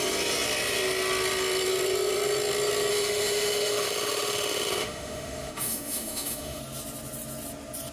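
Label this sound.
wood lathe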